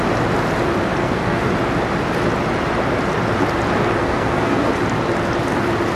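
Steady wind and choppy open water washing against the shore, with a constant low hum running underneath.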